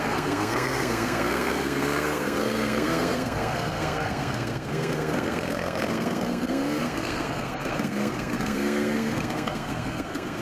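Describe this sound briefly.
Dirt bike engine running under way, its revs rising and falling over and over as the throttle is worked, with wind rushing over the microphone.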